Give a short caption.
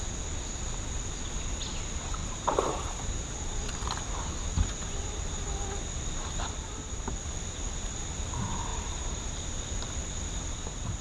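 Swamp insects trilling steadily at a high pitch, with scattered clicks and knocks from fishing tackle as a rod is cast and worked.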